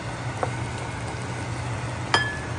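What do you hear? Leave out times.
Cookware clinking against a cooking pan: a couple of small taps.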